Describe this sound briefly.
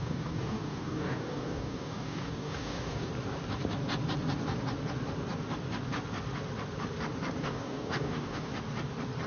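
A mass of honeybees buzzing in a steady low hum over an opened nucleus hive, swelling slightly part way through, with scattered faint clicks.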